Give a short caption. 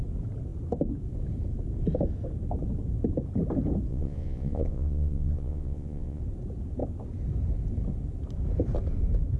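Wind rumbling on the camera microphone, with water lapping and knocking against a kayak hull and a jacket sleeve brushing close to the microphone.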